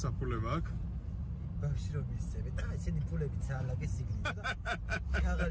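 Steady low rumble of a car's engine and tyres heard from inside the cabin while driving, under men talking and laughing.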